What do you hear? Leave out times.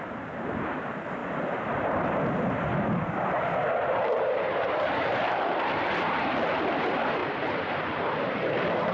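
Twin-engine delta-wing fighter jet manoeuvring in a flying display.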